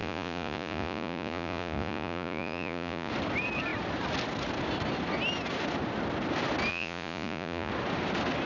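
Ocean surf washing in the shallows with wind buffeting the microphone: a steady, even rush. A few short high squeaks sound over it, spaced about a second or two apart.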